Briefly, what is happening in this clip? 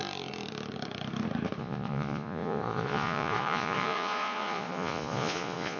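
Rally cars at full throttle, engine pitch rising and falling with gear changes.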